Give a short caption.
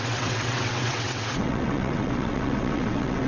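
Farm tractor's diesel engine running at a steady speed.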